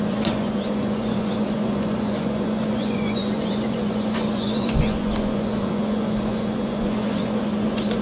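Hands handling soft proofed bread-dough balls on a plastic-wrapped baking mat: a light tap about half a second in and a soft thump about five seconds in, over a steady low hum and a few faint high chirps.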